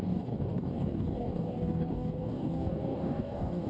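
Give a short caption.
Suzuki GSX-R 1000 inline-four engine running hard on track, under heavy wind rush on an onboard camera's microphone.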